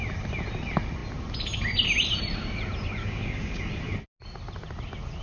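Wild birds calling: a run of short, downward-sliding chirps, with a busier cluster of calls about one and a half seconds in, over a faint low background rumble. The sound cuts out for a moment near the end.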